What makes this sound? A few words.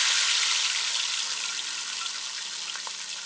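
frying food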